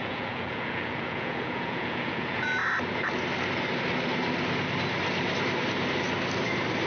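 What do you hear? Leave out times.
Diesel-hauled freight train approaching.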